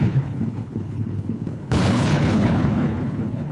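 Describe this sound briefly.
Consumer 6-inch canister aerial shells (60-gram reloadable mortar shells) firing in sequence.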